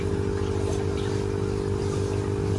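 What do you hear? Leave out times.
Water trickling and dripping over a steady low hum.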